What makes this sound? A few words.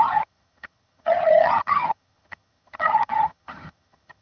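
cougar and bear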